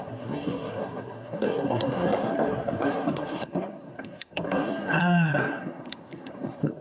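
New Year's Eve fireworks: a continuous rumble of distant bangs, with sharper cracks at irregular intervals, several of them in quick succession.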